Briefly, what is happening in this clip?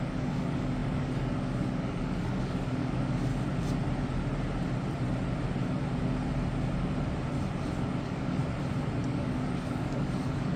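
Steady low hum with a faint hiss, unchanging throughout, with no distinct sounds: background room noise.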